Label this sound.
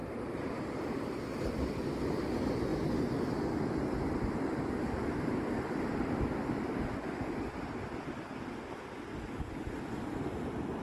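ocean waves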